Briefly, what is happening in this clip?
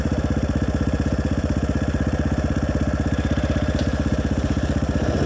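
Motorcycle engine idling steadily.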